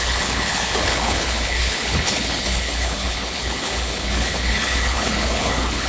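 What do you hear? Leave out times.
Märklin model trains running on the layout's metal track: a steady whirring of small electric motors and wheels.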